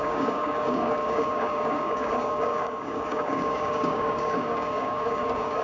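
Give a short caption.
Electric motor of a soap stamping press running with a steady hum.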